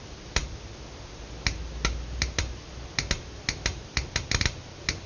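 12-volt micro 4-pin automotive relay clicking as it is switched on and off again and again: a string of about twenty sharp, irregular clicks, some coming in quick succession.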